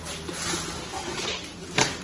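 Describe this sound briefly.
Plastic bags and food wrap crinkling and rustling as sandwiches are packed, with a few sharp handling knocks.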